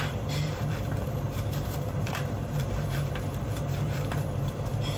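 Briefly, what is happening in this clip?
Steady low machine hum, with a handful of sharp knocks and clicks as hands work a bamboo sushi mat on a plastic cutting board while rolling a maki.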